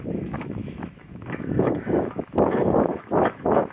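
Footsteps on a dry dirt trail at a brisk walking pace, a short scuff about every half second that gets louder and more regular after the first second or so.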